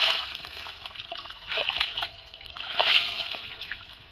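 Hands splashing and sloshing in shallow muddy pond water while groping for catfish, in three louder bursts of splashing: at the start, about two seconds in, and about three seconds in.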